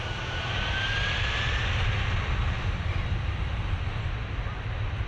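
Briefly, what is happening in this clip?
Boeing 747-400's four turbofan engines running at high power on the runway.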